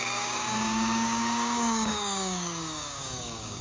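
Small sewing machine motor, its brush leads swapped so that it now turns clockwise, running at speed with a whine. About two seconds in there is a click, and the whine falls in pitch and fades as the motor spins down.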